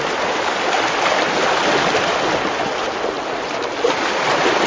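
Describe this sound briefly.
Steady rush of water.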